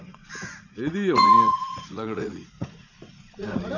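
Crows cawing several times in short calls, with a single bright bell-like ding about one and a half seconds in, the loudest sound.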